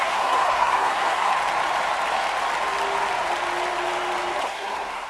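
Recorded crowd applause, a steady even clapping that fades away near the end.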